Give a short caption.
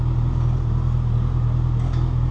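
A vehicle's engine idling steadily with a loud, deep, unchanging drone, with a few faint metal clinks of hardware being picked through.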